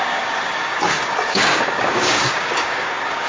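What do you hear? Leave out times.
Several sharp knocks and clunks as a steel machine frame is lifted out of a wooden shipping crate and bumps against it.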